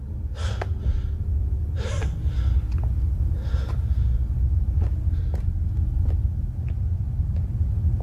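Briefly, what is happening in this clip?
A man's ragged gasping breaths after a fight, mostly in pairs, over a steady low rumble.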